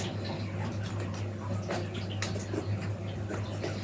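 Buff willow rods rubbing and ticking as they are wound round one another to form a wreath hoop, with a few sharp clicks about two seconds in, over a steady low hum.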